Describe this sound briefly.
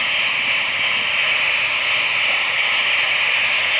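Garden-railway model steam locomotive: a steady steam hiss.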